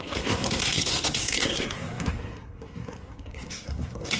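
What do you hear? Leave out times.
Small diecast toy cars rolling and clattering on a wooden tabletop: an irregular run of clicks and rattles as metal bodies and plastic wheels knock against one another.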